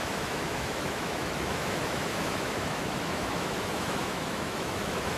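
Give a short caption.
Steady rushing wind and sea noise on a phone's microphone aboard a boat on choppy water.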